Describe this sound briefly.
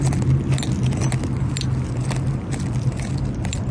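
Walking outdoors: scattered clicks and rustles from footsteps and the handheld phone, over a steady low traffic rumble.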